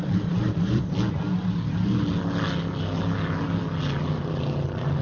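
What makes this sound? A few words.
boat engine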